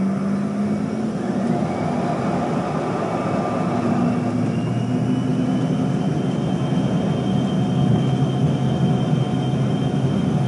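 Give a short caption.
An airliner's engines heard from inside the cabin, running with a steady hum while taxiing.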